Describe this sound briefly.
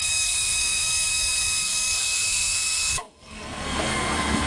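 Pneumatic air drill running at speed, a steady high-pitched whine with hiss, drilling a snap hole through the fender bra into a trike's fender.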